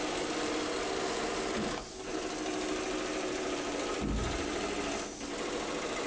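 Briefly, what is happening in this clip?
A 5cc two-cylinder double-acting oscillating (wobbler) steam engine running steadily at speed, a fast, even mechanical clatter.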